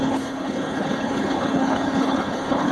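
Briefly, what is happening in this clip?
Electric-hydraulic Brokk remote-controlled demolition robot working its hydraulics as it walks itself off a ledge on its outriggers and boom: a pitched pump whine that starts and stops.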